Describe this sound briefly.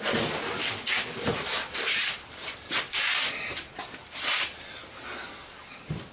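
Rustling and rubbing with a few dull thumps: a man moving about in denim clothes and settling into a seat behind a table.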